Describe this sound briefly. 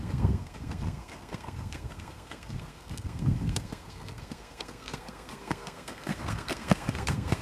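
Hoofbeats of a horse cantering on a soft arena surface.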